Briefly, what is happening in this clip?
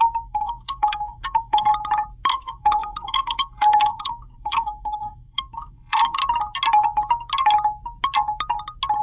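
Bamboo birdhouse wind chime: its bamboo tubes are struck over and over in an irregular jumble of quick knocks that ring at a few close pitches, over a faint low hum.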